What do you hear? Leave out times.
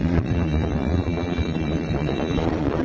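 Wind rushing over the microphone on a moving vehicle, over the running of nearby car and motorcycle engines.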